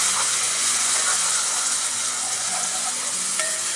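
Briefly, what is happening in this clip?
Cold water poured into a hot flour-and-drippings roux in a cast iron skillet, sizzling steadily as a wooden spatula stirs it into gravy.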